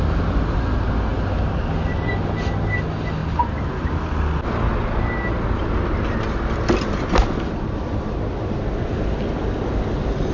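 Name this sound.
road traffic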